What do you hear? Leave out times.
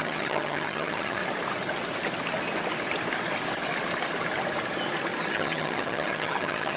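Small woodland stream and low waterfall trickling and splashing over rocks into a pool: a steady, even rush of water.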